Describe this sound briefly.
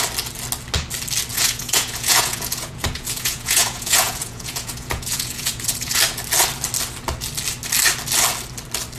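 A stack of Panini Prizm trading cards being flipped through by hand, each card clicking as it is slid off the pile, in a quick, uneven run of clicks.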